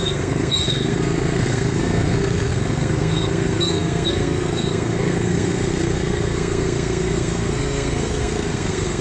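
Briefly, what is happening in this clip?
Honda motorcycle engine running steadily as the bike rides through floodwater, with water swishing and splashing off the front wheel.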